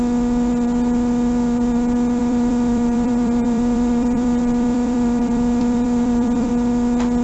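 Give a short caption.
Steady electric hum of O27 toy electric trains running on a tinplate layout, with a few faint clicks.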